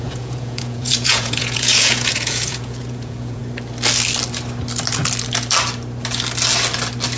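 Plastic wrapper crinkling and tearing in short bursts, as an individually wrapped slice of American cheese is peeled open, over a low steady hum.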